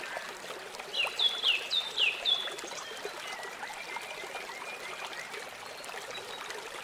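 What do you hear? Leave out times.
A shallow rocky river rushing and splashing over boulders in a steady wash.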